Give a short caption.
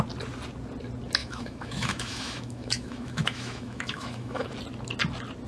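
Close-up chewing and biting of crunchy Caesar salad, romaine lettuce and croutons, with many short, sharp crunches and clicks scattered through.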